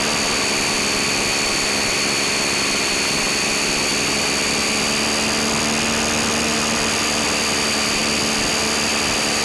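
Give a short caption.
Electric motor and propeller of a GWS Beaver model plane whining steadily, picked up close by the plane's onboard camera over a heavy hiss of rushing air.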